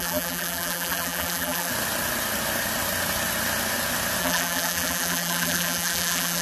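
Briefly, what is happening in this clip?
CNC milling machine's spindle driving an end mill through aluminium, a steady cutting whine with the hiss of a mist-coolant spray.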